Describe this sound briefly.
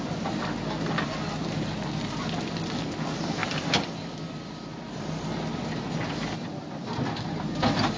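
JCB backhoe loader's diesel engine running steadily while the backhoe bucket digs into rocky soil, with repeated sharp knocks and clatters of stones against the steel bucket.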